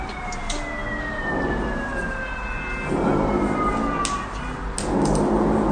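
A distant siren's long wail sliding slowly down in pitch over several seconds, with a few light clicks over it.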